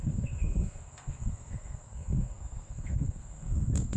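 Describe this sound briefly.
Close handling noise of hands working a needle and thick acrylic yarn through crocheted fabric: irregular low rustling and rubbing as the yarn is pulled through.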